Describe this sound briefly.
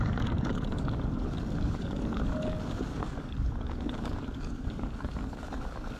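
Mountain bike (an Orbea Occam H20) being ridden along a rough trail, heard from the rider's camera: a steady rush of tyre and wind noise on the microphone with many small clicks and rattles.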